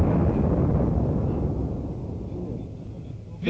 Dubrovnik, October 1991, bombardment of town - Porporela, Radio Dubrovnik stuff surprised by shelling
recorded by the stuff of Radio Dubrovnik ( named in war days "Submarine by the course of 105 MGH"); one of the first shellings of the town core: explosions, counting hits, running away, the siren
Dubrovnik, Croatia, 5 October 1991